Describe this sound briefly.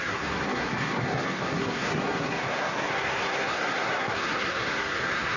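A small motorcycle being ridden, its engine running under a steady rush of wind and road noise on the phone's microphone.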